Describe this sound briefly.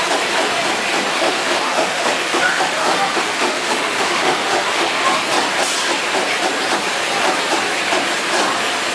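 Automatic bottle capping and filling line running: plastic bottles clattering along the conveyors over a loud, steady mechanical din, with a couple of sharper clicks.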